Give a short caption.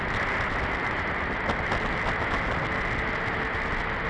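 Wind rushing over the camera microphone on a motorcycle at highway speed, with the bike's engine tone faint beneath it and slowly rising in pitch in the first part.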